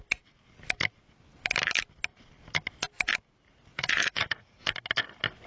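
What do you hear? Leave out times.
Mountain bike descending a dry dirt singletrack, its tyres crunching over dirt and rocks. The bike gives frequent sharp, irregular knocks and rattles, with scraping in between.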